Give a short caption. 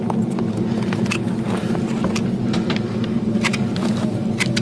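Farrier's hoof knife paring and scraping the sole of a large feathered draft horse's hoof: scattered light scrapes and clicks.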